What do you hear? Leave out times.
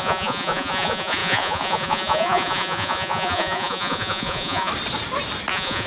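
A pack of dogs on the move: faint panting and short whines, with a few sharp clicks over a steady high-pitched insect buzz.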